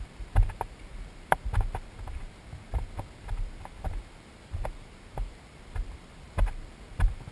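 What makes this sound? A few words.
footsteps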